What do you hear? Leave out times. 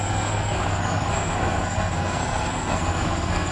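Heavy diesel engines of a Caterpillar 825H soil compactor and 627G scrapers running steadily under load as the compactor works the fill.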